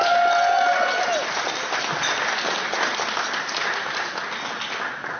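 Audience applauding, dying down near the end, with one voice's long held whoop of cheering at the start.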